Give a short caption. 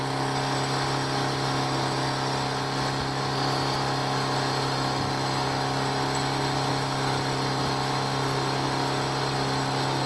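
A 1999 Honda 8 hp four-stroke kicker outboard running at a steady speed, pushing the boat, with water and wind noise.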